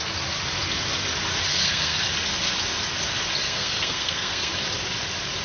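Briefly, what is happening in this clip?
Masala-coated black pomfret slices sizzling and crackling steadily as they shallow-fry in hot oil on a tawa over a high gas flame.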